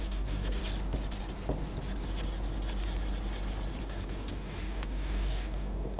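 A felt-tip marker writing on paper: faint, scratchy pen strokes as words are handwritten, then a long underline stroke.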